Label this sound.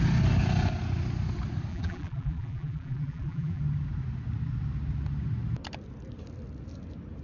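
traffic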